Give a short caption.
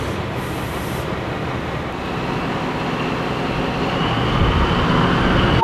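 DR class 112 diesel locomotive approaching with a passenger train.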